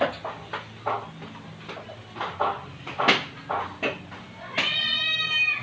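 A house cat meowing once for food, one drawn-out call about four and a half seconds in, after a run of light clicks and taps.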